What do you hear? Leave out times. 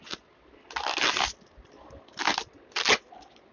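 Irregular rustling and crinkling as embroidered cloth is handled right at the microphone, in uneven bursts.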